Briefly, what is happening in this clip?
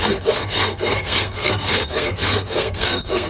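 Silky BigBoy folding saw cutting through a small log: a few starting strokes.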